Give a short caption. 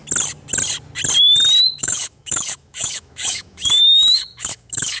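Oriental magpie-robins calling in breeding condition: dense, rapid, harsh chattering.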